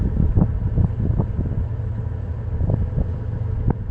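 Steady low rumble aboard a small fishing boat, with wind buffeting the microphone and a scatter of light knocks.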